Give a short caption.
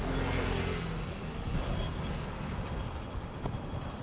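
Road traffic: a constant low rumble with vehicles passing close by, each rising and fading.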